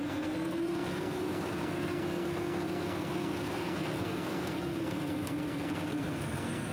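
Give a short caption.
Fire engine's diesel engine and road noise heard from inside the cab while driving. The engine note rises and falls a few times as the truck speeds up and slows down.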